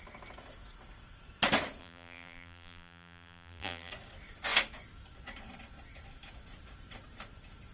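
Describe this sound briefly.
Scattered metallic clicks, scrapes and knocks of a homemade steel clamp being worked by hand: its threaded eye-bolt screws turning and the clamp and a square steel tube knocking on a steel workbench. A few of the knocks come in short clusters.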